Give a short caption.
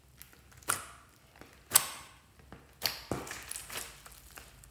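Hands kneading and squishing a large mass of mixed slimes, including bead-filled floam, making irregular wet pops, squelches and crackles.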